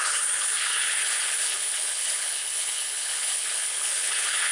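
Steady, even hiss of noise with no rhythm or pitch.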